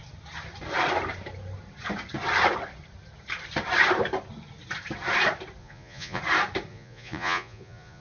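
Domestic goose breathing noisily with breathy hisses, about one every second or so, in a steady rhythm.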